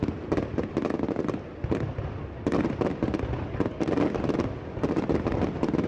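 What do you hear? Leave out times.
Fireworks display at close range.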